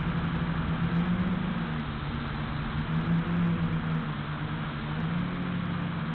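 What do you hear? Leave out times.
DFD F183D quadcopter's motors and propellers whirring, heard close up from its onboard camera. The hum stays steady.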